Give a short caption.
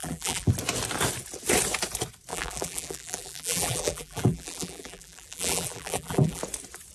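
Hands kneading, squeezing and folding a thick pink slime, giving a run of irregular sticky crackles and small pops, with a couple of short pauses.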